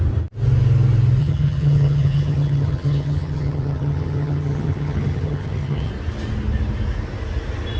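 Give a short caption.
A steady low rumble, with faint voices in the background.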